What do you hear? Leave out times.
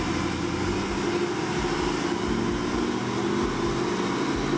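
Twin-turbocharged 427 cubic-inch small-block Chevrolet V8 running on an engine dyno.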